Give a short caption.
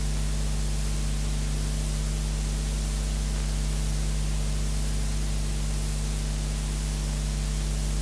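Steady electrical hum with a low buzz and its overtones under an even hiss, unchanging throughout: an audio track carrying no programme sound, only the noise of the recording chain.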